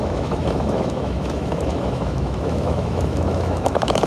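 Low, steady rumble of wind buffeting a phone microphone, with outdoor traffic noise underneath. A brief rattling clatter rises near the end.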